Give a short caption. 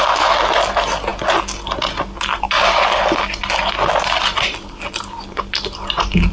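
Biting and chewing soft, powder-coated cotton ice: many small crisp crunches.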